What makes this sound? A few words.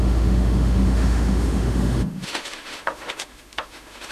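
rumble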